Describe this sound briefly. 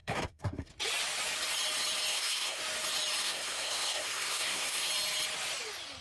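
Light clicks and knocks of steel tubing being handled.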